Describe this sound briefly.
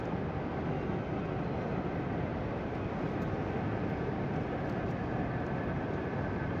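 Steady, even background noise of a busy exhibition hall, with no single sound standing out.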